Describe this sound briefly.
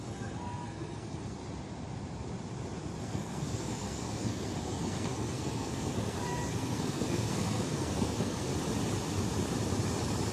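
Steady roar of an iron ore shiploader at work, with ore pouring from its chute into a bulk carrier's hold.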